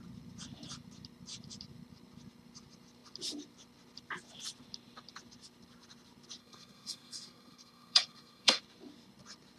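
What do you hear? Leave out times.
Pencil sketching on drawing paper: short scratchy strokes in irregular flurries, over a faint steady low hum.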